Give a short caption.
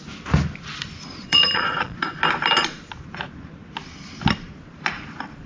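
Metal hand tools and engine parts clinking and tapping on a workbench: scattered sharp clicks.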